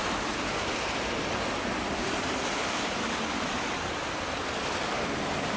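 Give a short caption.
Wind buffeting the microphone over the steady wash of open sea water, rising and falling slightly in level, with no distinct engine note.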